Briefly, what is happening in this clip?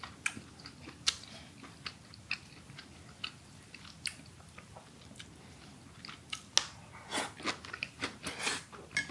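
Close-miked chewing of braised aged kimchi and pork.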